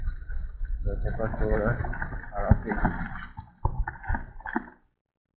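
Indistinct talking with a low rumble underneath and a few sharp knocks. The sound cuts off abruptly to dead silence about four and a half seconds in.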